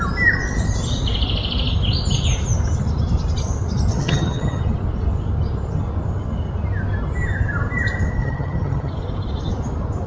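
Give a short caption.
Outdoor ambience of birds chirping and calling.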